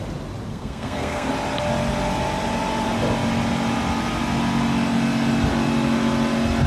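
A motor vehicle's engine running steadily, coming up about a second in, with a low thump near the end.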